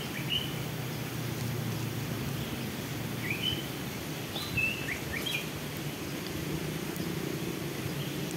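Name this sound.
bird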